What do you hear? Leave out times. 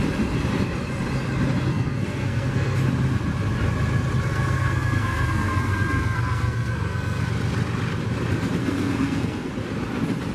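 CSX freight train's autorack cars passing close by: a steady rumble and clatter of steel wheels on the rail, with a few sharp clanks early on and a faint high wheel squeal in the latter half.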